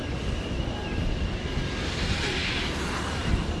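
Wind rumbling on the microphone while riding an open chairlift, with a faint steady high whine underneath and a soft gust of hiss swelling a little past halfway.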